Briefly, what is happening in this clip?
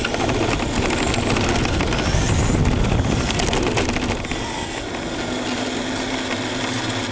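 Brushless electric motor of an ECX Torment RC short-course truck whining up and down in pitch as it speeds up and slows, over rushing tyre noise on asphalt, heard from a camera on the truck's roof.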